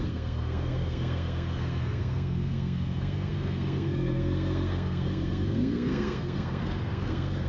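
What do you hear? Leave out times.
KTM 890 Rally's parallel-twin engine running under load off-road, the throttle rolled on and off so the revs rise several times, over wind and tyre noise on sand.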